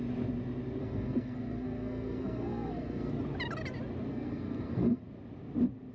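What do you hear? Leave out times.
Road and engine noise inside a moving car's cabin, a steady hum.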